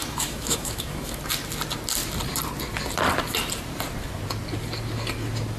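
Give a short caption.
A person chewing a bite of pizza close to the microphone: scattered short clicks of the mouth and teeth.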